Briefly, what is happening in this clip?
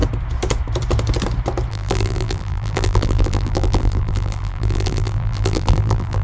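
Typing on a computer keyboard: a quick, irregular run of key clicks, with a steady low hum underneath.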